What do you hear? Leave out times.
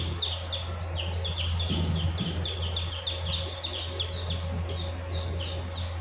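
A brood of Japanese Shamo chicks, ten to fifteen days old, peeping without pause: many short, high, falling chirps overlapping one another, over a steady low hum.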